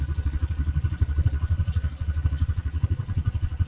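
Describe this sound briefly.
A small engine idling close by: a low, rapid, even throb with a faint steady whine above it.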